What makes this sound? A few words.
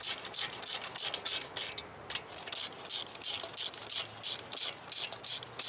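ratchet wrench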